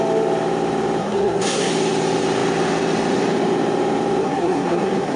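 Osaka Metro Sakaisuji Line subway train at the platform, running with a steady hum. Under it, a long hiss of released compressed air sets in suddenly about one and a half seconds in and keeps going.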